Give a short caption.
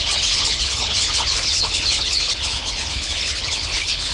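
A dense, continuous chorus of many birds chirping and squealing together, with a low steady rumble underneath.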